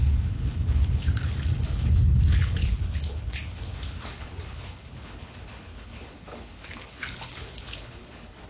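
Water splashing and dripping as a person scoops it up and rubs it over her arms, in scattered splashes during the first half and again near the end. A heavy low rumble, loudest about two seconds in, runs under the first three seconds.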